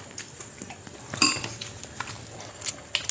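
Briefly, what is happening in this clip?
Close-miked eating sounds of people eating with their hands: chewing and irregular wet lip smacks and mouth clicks as food and fingers go into the mouth.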